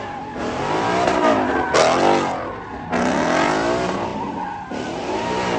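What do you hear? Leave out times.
Cars doing burnouts and donuts: engines revved hard again and again.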